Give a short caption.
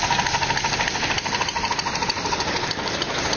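Ridable live-steam miniature locomotive running under steam: rapid, even exhaust chuffs over a steady hiss, with the rolling of the riding cars on the track.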